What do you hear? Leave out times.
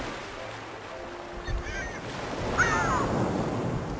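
Sea surf washing over rocks.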